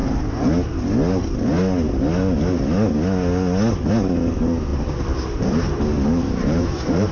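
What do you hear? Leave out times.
Motocross dirt bike engines at race pace, revving up and falling back again and again.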